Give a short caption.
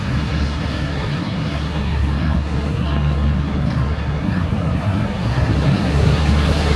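Street traffic with a heavy vehicle such as a truck or bus: a steady low engine rumble.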